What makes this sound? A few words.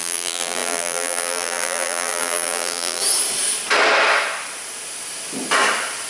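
hiss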